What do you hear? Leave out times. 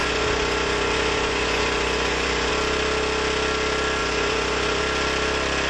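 Portable generator's small gasoline engine running steadily at governed speed with no load on it, fuelled on gasoline alone.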